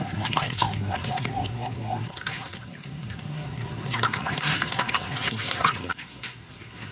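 Water splashing, sloshing and trickling in a plastic basin as a zebra dove is bathed by hand, dunked and lifted so the water runs off it.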